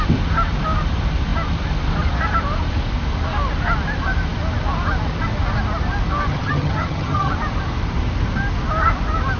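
A flock of geese honking: many short calls overlapping throughout, over a steady low rumble.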